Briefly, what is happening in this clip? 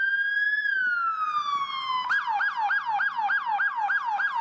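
Sheriff's patrol SUV siren: one slow wail rising and falling in pitch.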